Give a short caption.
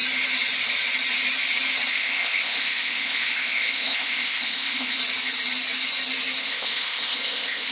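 Angle grinder with a thin cut-off disc cutting through a galvanized steel square tube.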